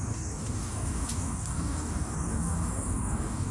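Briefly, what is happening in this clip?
Steady high-pitched chirring of an insect chorus, over a low rumble, with a few faint ticks.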